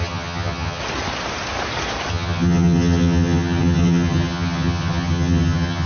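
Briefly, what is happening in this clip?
Battered pineapple deep-frying in a wok of hot oil: a steady sizzle with crackles.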